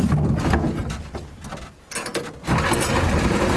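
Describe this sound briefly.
Lifan single-cylinder four-stroke engine on a BAWAD mud motor starting up.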